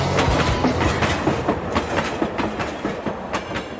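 Model railway coach rolling along the track, its wheels clicking over the rail joints in an uneven rattle that gradually fades away.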